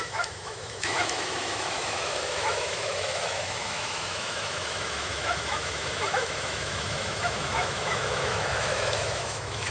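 A sharp click about a second in, then a steady hiss of something lit and burning, the igniter of an incendiary charge that flares into a bright fire near the end.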